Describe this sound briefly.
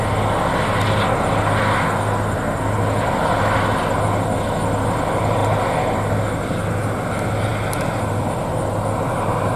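Steady engine hum of harvest machinery: a New Holland CR9040 combine working a soybean field with a tractor and grain cart running alongside, a constant low drone with no changes in pace.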